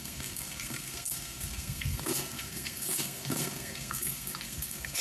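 Bathroom faucet trickling a thin stream of water into a sink, faint, as a cat drinks from it, with several short sharp sounds scattered through and a brief louder hiss just before the end.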